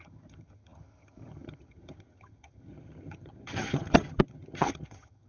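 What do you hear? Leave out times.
Irregular knocks and clatter on a small wooden fishing boat, over low water sloshing.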